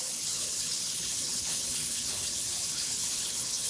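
Kitchen tap running in a steady stream, starting and stopping abruptly.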